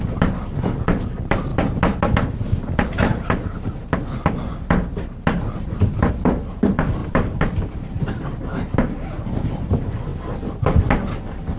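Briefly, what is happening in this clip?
Chalk writing on a blackboard.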